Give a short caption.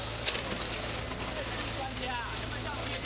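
Truck-mounted crane's engine running steadily, with several people talking over it.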